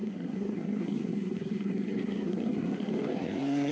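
Motorcycle engine running close by with a fast pulsing beat, its pitch climbing from about three seconds in as it revs up.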